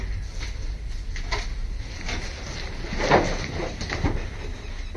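Rabbits moving and feeding on grass in their pen: scattered light rustles and taps, the loudest about three seconds in.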